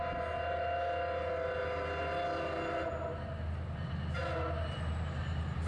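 Diesel locomotive air horn sounding a multi-note chord: a long blast of about three seconds, a shorter one, then another long one starting near the end, the pattern of a grade-crossing warning. Low diesel engine rumble runs beneath.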